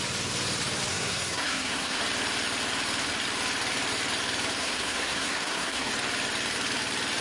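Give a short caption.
Small petrol engine of a truck-mounted power sprayer running steadily, driving the pump that feeds disinfectant through the hose.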